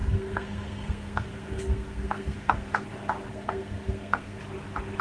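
Chalk tapping and clicking against a chalkboard as letters are written, a string of short irregular clicks over a low steady hum.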